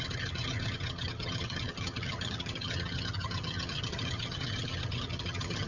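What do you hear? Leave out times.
Ferguson tractor engine running, heard from the driver's seat.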